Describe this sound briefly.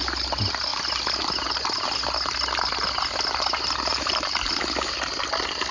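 A weak trickle of water running from an inlet hose into a fish pond, with insects chirping all the while in a high, pulsing trill.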